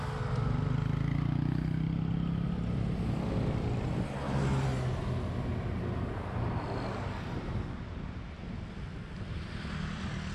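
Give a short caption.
City street traffic.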